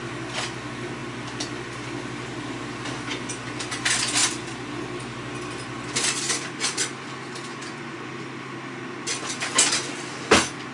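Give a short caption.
Kitchen clatter of pots, dishes and utensils: scattered clinks and knocks.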